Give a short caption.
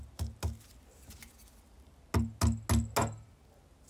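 Hammer tapping a steel riveting tool on a vise anvil to peen over the axle pin of a brass trench lighter's flint wheel.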